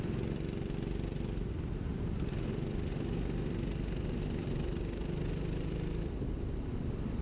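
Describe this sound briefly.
Go-kart's 200cc engine running under way, its note rising and falling repeatedly as the throttle is opened and eased through the corners.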